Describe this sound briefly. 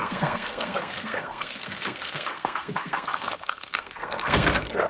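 A man rooting face-first through a wastebasket like a dog, with dog-like snuffling noises and paper and a plastic bin liner rustling and crackling.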